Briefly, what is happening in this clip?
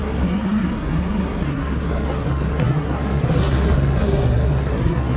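Steady low machinery hum, a few steady droning tones over a low rumble, with a few faint knocks scattered through it.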